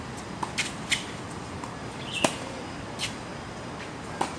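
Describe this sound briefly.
Tennis ball rally on a hard court.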